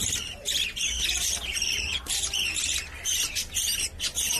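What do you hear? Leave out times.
A group of budgerigars chattering without a break: many overlapping short, high chirps and squawks, some of them from fledglings being fed by an adult.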